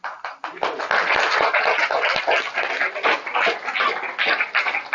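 Applause from a seated group of schoolchildren and parents: many hands clapping unevenly at once, growing fuller about a second in.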